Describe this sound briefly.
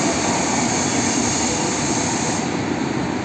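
Passenger train of Intercity coaches hauled by an SU42 diesel locomotive rolling into the station, a steady rumble of wheels on the rails with some clickety-clack.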